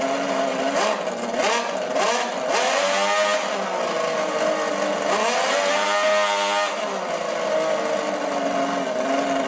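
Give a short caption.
Miniature working scale-model internal-combustion engine running, revved by hand at the throttle.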